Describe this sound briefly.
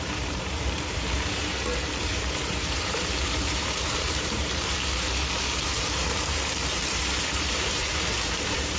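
Chopped onion, eggplant and sweet peppers sizzling as they fry in a skillet and are stirred with a spatula.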